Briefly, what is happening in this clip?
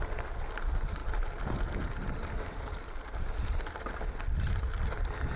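Wind rumbling on the microphone of a bicycle riding over a loose gravel road, with tyre crunch and small scattered rattles.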